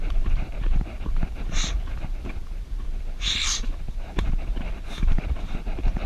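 A runner's hard breathing, with two strong breaths about one and a half and three and a half seconds in, over many uneven footfalls on a dirt forest trail and a steady low rumble from the moving camera.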